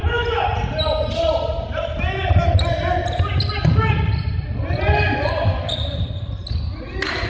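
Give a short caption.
A basketball bouncing repeatedly on a hardwood gym floor during play, with players' voices calling out through much of the time.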